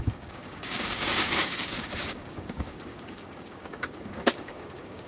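Gear being unpacked by hand from a bag: a couple of soft knocks, then about a second and a half of rustling, then a few sharp clicks near the end as a box and coiled cable are handled.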